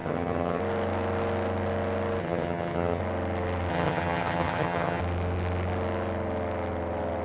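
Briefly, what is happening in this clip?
Paramotor engine running at lower throttle.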